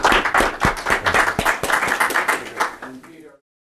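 Applause, hands clapping, fading away and cut off suddenly about three and a half seconds in.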